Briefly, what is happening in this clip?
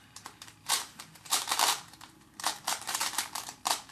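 A Dayan MF8 4x4x4 speed cube with a ball core being turned fast by hand during a solve: rapid runs of clicking plastic layer turns, broken by brief pauses.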